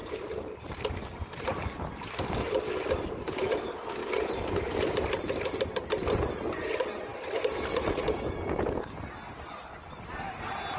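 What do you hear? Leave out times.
A large crowd of baseball fans chanting together in rhythm, with rhythmic clapping, in organised cheering for the batting team.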